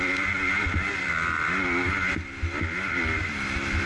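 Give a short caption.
2010 Honda CRF250R's single-cylinder four-stroke engine revving hard under throttle and falling off again and again as the bike is ridden along a motocross track, heard through a helmet-mounted camera.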